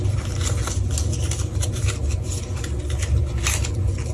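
Plastic scrapbook tags being handled: scattered light clicks and rustles, with a sharper click about three and a half seconds in, over a steady low hum.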